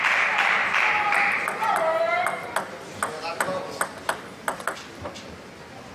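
Arena crowd applauding and calling out, fading away over the first couple of seconds. Then a celluloid table tennis ball bounces repeatedly at an even pace, about three bounces a second, getting fainter.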